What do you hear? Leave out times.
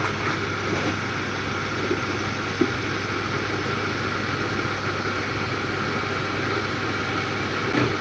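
Steady droning hum of a kitchen appliance running, with a few sharp knocks and clinks of kitchenware.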